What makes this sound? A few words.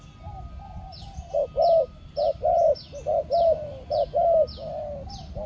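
dove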